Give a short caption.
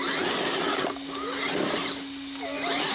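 Kyosho Blizzard RC snowcat's electric drive running with a steady hum.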